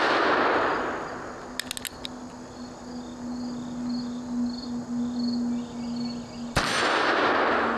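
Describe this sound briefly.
Ruger Single-Six single-action revolver firing .22 Magnum.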